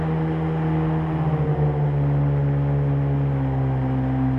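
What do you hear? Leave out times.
Mercury 25 jet-drive outboard running steadily under way, driving a PVC tunnel boat upstream.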